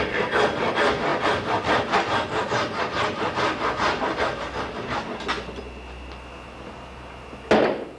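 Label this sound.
file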